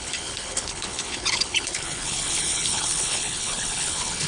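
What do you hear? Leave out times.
Wooden spatula scraping and tapping against a nonstick frying pan as rice is stir-fried, with quick clicks and a few short squeaks.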